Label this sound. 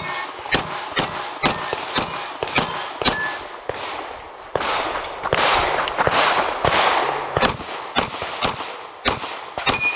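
pistol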